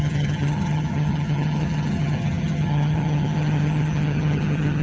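Passenger train carriages rolling slowly past with a steady low mechanical drone. A faint high tone comes and goes over it, about a second in and again near the middle.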